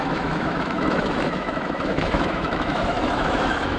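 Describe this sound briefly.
Sur Ron X electric dirt bike coasting downhill with regenerative braking recharging the battery: a steady, loud noise of the ride with a faint whine that glides up and down now and then.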